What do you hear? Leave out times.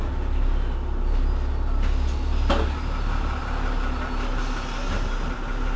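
Irisbus Citelis 12 city bus standing with its engine idling, a steady low rumble, with several short hisses and a sharp click over the idle.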